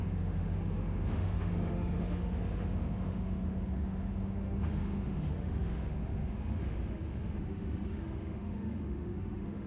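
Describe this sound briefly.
Scania K230UB city bus heard from inside the cabin: the rear-mounted diesel engine and drivetrain give a steady low hum under the sound of the bus on the move.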